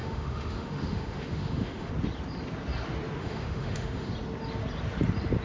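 Outdoor garden ambience: small birds chirping repeatedly over a low steady background rumble with a faint steady hum, and a few soft thumps near the end.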